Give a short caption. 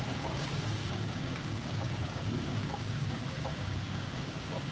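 Water swishing and splashing in a steel bowl as hands wash raw shrimp, over a steady background hiss.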